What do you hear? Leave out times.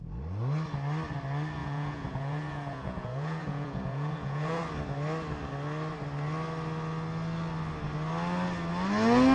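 Snowmobile engine running under changing throttle.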